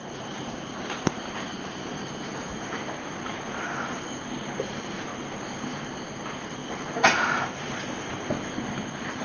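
Steady, high-pitched insect chirping in regular pulses, with a single sharp knock about six and a half seconds in.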